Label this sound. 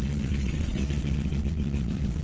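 car engine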